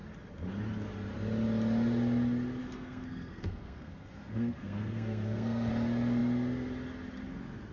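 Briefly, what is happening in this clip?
A truck's diesel engine pulling hard through the gears, heard from inside the cab. The pitch climbs in each gear and falls back at each of about six shifts, with a brief lull as the clutch goes in.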